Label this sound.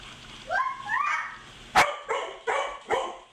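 dog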